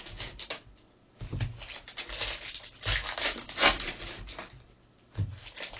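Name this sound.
card pack wrapper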